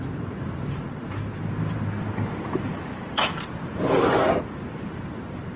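A drink set down on a table with a single sharp clink about three seconds in, followed by a short soft rustle; otherwise faint room tone with small ticks.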